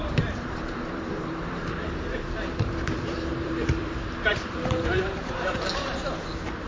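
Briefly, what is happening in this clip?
A soccer ball being kicked again and again during a small-sided game, sharp strikes scattered through, with players' distant shouts and calls.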